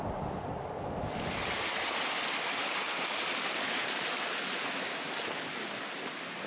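Rushing water in a canal: a steady hiss that swells about a second in and then slowly fades. Wind buffets the microphone at the start.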